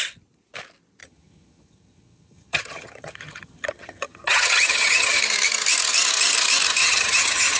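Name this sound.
RC car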